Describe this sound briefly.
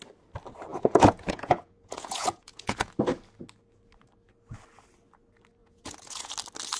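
Plastic shrink-wrap being cut and pulled off a cardboard card box, crackling and crinkling in irregular bursts.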